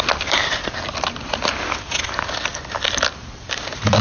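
A hand working the zip of a small zippered earbud carrying case: irregular scratchy rustles and small clicks, with a brief lull about three seconds in.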